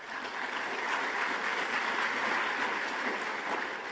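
Large audience applauding in a hall, swelling in over the first second and easing off near the end.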